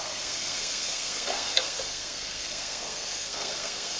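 Steady hiss of steam from a standing Škoda-built 2-8-0 steam locomotive of class 434.1, with no exhaust beat. There is one faint click a little under two seconds in.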